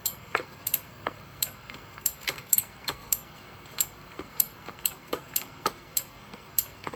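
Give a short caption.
Hand ratchet and socket being worked on a fastener, the pawl clicking on each back stroke.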